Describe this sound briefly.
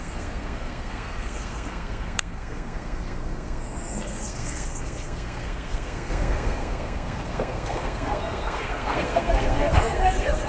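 Outdoor town ambience.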